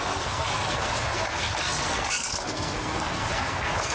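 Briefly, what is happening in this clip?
Narrow-gauge steam train running.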